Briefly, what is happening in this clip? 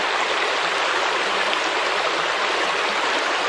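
Steady, even water ambience from a nature-sounds background track, with no tones, beats or distinct drops standing out.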